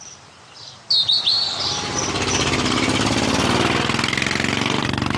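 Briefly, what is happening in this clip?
Birds chirping.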